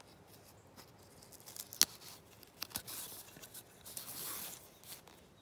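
Handling noise at a leather belt: a sharp click about two seconds in, then two spells of scraping and rustling as a wooden handle is slid under the belt against clothing.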